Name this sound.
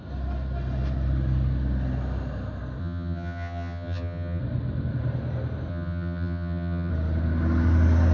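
truck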